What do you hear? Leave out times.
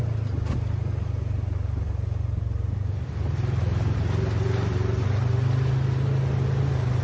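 Polaris RZR side-by-side's engine running steadily at trail speed, with scattered knocks and scrapes from the rough dirt trail and brush.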